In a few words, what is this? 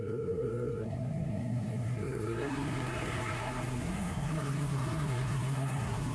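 level crossing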